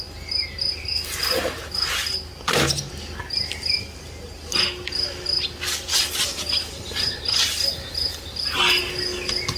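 A cricket chirping steadily, about three to four high chirps a second, over faint taps and rustles of garlic cloves being dropped into a clay güveç pot. One sharp tap stands out about two and a half seconds in.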